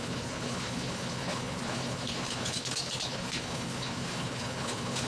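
A run of sharp clicks and clatters from gear being picked up and handled, bunched from about one and a half to three seconds in, over a steady low hum.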